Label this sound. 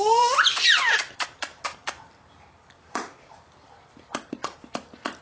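baby laughter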